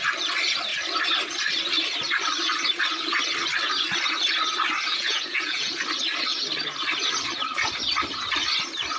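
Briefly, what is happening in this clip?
A cow being milked by hand: streams of milk squirting into a steel bucket, stroke after stroke in a steady rhythm.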